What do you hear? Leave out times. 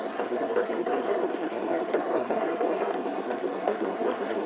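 Milling machine with a large end mill cutting a flat into a metal bar, a dense, steady machining noise.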